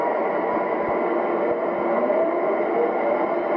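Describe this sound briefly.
Diesel engine sound from an MTH ES44AC O-gauge model locomotive's onboard sound system, played through its small speaker.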